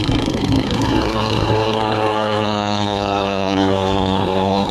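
Radio-controlled model triplane flying overhead, its motor and propeller droning with a steady pitch that bends and swells slightly as it passes close. Wind buffets the microphone underneath.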